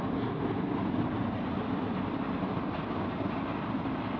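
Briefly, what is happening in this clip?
Steady, loud rushing rumble of turbulent tsunami floodwater churning around the ship.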